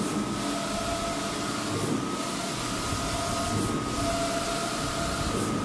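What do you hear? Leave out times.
Large-format inkjet printer running a print job.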